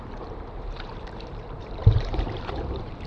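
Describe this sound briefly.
Water splashing and lapping against a kayak hull as a hooked striped bass is brought alongside and thrashes at the surface.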